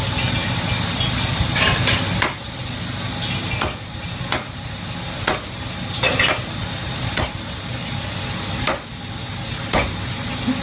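Meat cleaver chopping glazed fried chicken on a thick wooden chopping block: about nine sharp single chops, starting about two and a half seconds in, roughly one a second. A low steady hum runs underneath.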